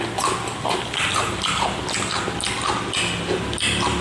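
A mouth chewing a bite of raw cucumber: irregular crunchy clicks, a few each second.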